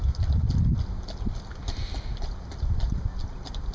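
A Belgian Sheepdog lapping water from a plastic bowl: a quick, steady run of wet laps, several a second, with a few louder low bumps.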